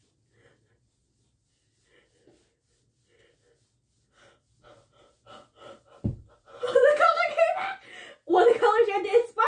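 A woman's wordless gasps, building from short quick breaths into two loud, wavering excited cries in the last few seconds.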